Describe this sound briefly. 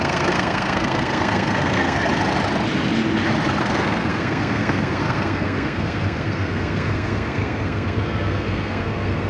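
English Electric Class 37 diesel locomotive running light engine past, its twelve-cylinder diesel running with a steady low hum under the noise of the moving locomotive.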